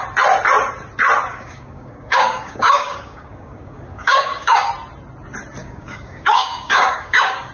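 French bulldog barking: short, sharp barks in bunches of two or three, about eleven in all.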